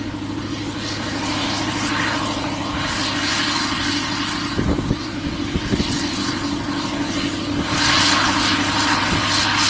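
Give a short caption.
Kirovets K-701M articulated tractor's YaMZ V8 diesel running steadily under load as it pulls a heavy cultivator.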